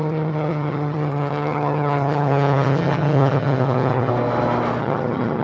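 Beechcraft Starship's twin Pratt & Whitney PT6A pusher turboprops droning in a flyby, swelling to its loudest about three seconds in, with the propeller tone dropping in pitch as the plane passes.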